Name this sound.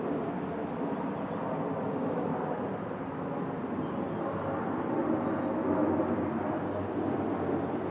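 engine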